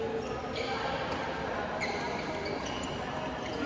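The sounds of a busy badminton hall in play: sneakers squeak in short high chirps on the court mats and rackets strike shuttlecocks in sharp clicks. Players' voices carry through the hall's echo underneath.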